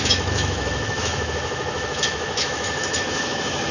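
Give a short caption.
Scattered light taps and clicks of hand tools working on a dented motorcycle wheel rim, over a steady background hum.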